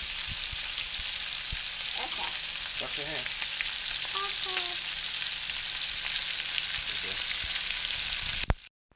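Breaded redfish pieces frying in hot oil in a skillet: a steady hissing sizzle. It cuts off abruptly with a click near the end and comes back much fainter.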